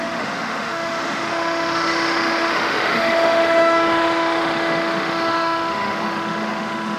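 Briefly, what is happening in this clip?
A steady mechanical hum with several held pitches.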